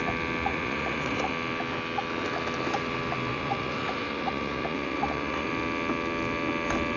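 Steady hum of the Ford Edge's cabin while driving with the rear hatch open, several held tones over a low rumble, with faint light ticks about twice a second.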